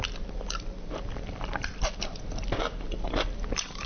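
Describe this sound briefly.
Whole shrimp being bitten and chewed close to the microphone, the shells crunching and crackling in a steady stream of sharp clicks.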